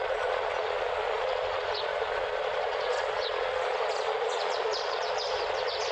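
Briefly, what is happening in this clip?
Outdoor ambience: a steady rush of noise with many short, high bird chirps scattered through it.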